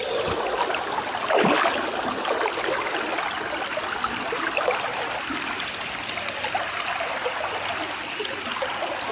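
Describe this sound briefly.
Shallow creek water running and trickling over rocks and slate ledges.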